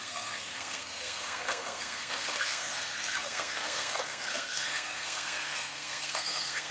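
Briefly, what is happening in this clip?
A pack of radio-controlled short course trucks racing on dirt.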